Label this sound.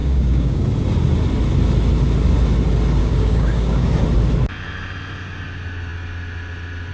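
aircraft engine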